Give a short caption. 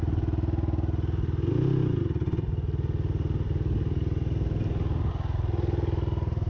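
Adly Hurricane 500 quad's engine running steadily under way.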